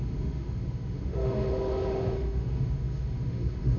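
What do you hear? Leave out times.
The Nathan AirChime K5LA five-chime horn on PL42AC locomotive #4027, recently unrestricted, sounds the grade-crossing signal: long, long, short, long. Later it gives two more long blasts that begin the next crossing sequence. It is heard from inside a coach behind the locomotive, over the steady low rumble of the train running on the rails.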